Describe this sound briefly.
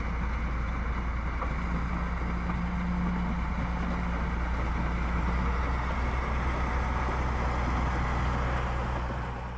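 SEM 656D wheel loader's diesel engine running under load.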